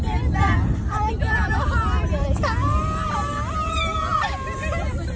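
High-pitched female voices singing and wailing, one note held for nearly two seconds from about two and a half seconds in, over the steady low rumble of a moving car's cabin.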